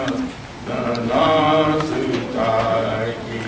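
Comanche-language hymn being sung in a chant-like style, in phrases of held notes with short breaks between them.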